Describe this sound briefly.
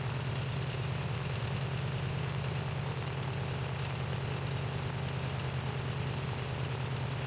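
Cessna 195's radial engine idling steadily with a low, even drone, running on its first start after about 26 years in storage.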